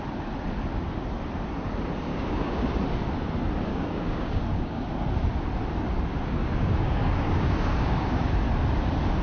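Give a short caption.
Strong wind buffeting the microphone, heavy and rumbling, over the steady wash of breaking surf.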